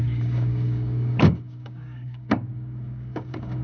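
Hard plastic engine cover from a 2.4-litre Dual VVT engine being lifted off and handled in the engine bay: a sharp plastic knock about one and a half seconds in, another about a second later, then a few light clicks. A steady low hum runs underneath and weakens after the first knock.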